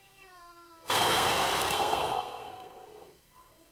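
A man's long, heavy sigh close to the microphone, starting suddenly about a second in and fading away over two seconds. Before it, and faintly again near the end, a small child's high voice babbles.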